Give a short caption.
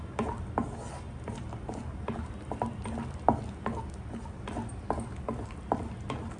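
Wooden spatula stirring cashew pieces frying in a nonstick kadai.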